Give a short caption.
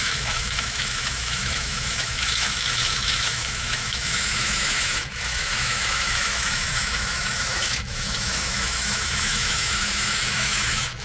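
HO-scale Athearn Blue Box model locomotive running steadily on its track under a newly fitted Digitrax DH126 DCC decoder: the motor and gear drive give a continuous whir.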